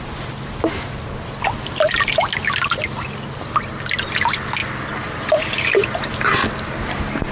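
Water dripping and splashing from a small metal dragon spout into a stone shrine purification basin, in irregular drops that come in quick little clusters.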